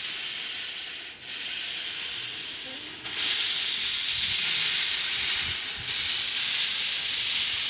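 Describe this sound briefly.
Narrow-gauge steam locomotive pulling away with its cylinder drain cocks open.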